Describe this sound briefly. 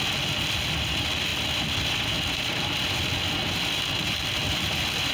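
Steady road noise inside a car driving on a rain-soaked highway: tyres hissing through standing water and rain beating on the windshield and roof over a low engine rumble.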